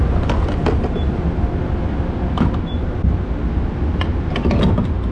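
Diesel pump nozzle lifted from the pump and pushed into a pickup's fuel filler, giving a handful of short clunks and clicks, the loudest about two seconds in, over a steady low rumble.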